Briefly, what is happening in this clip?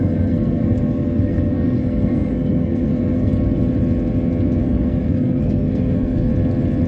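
Airliner engines at takeoff power during the takeoff roll, heard from inside the cabin: a loud, steady drone with several steady whining tones over it.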